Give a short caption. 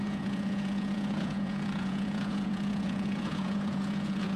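John Deere 2038R compact tractor's three-cylinder diesel running steadily under load while it drives a rotary cutter through dry corn stalks, with uneven noise from the brittle stalks breaking against the machine.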